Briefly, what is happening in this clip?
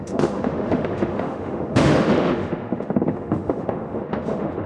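New Year's Eve fireworks and firecrackers going off in a continuous scatter of pops and bangs.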